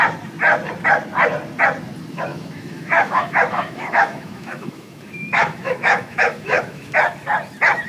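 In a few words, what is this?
dog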